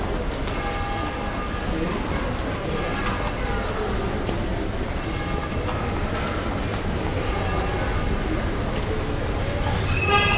“Walk to outdoor market on Saturday one year later in the time of covid19” Soundwalk
Chapter CLXXII of Ascolto il tuo cuore, città. I listen to your heart, city.
Saturday, May 15th, 2021. Walk in the open-door square market at Piazza Madama Cristina, district of San Salvario, Turin, one year and two months days after emergency disposition due to the epidemic of COVID19.
Start at 11:57 a.m., end at h. 00:15 p.m. duration of recording 18’16”
As binaural recording is suggested headphones listening.
The entire path is associated with a synchronized GPS track recorded in the (kml, gpx, kmz) files downloadable here:
go to similar soundwalk, one year before: 78-Walk to outdoor market on Saturday